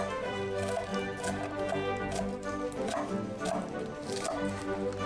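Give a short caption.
Chef's knife chopping fresh greens on an end-grain wooden cutting board.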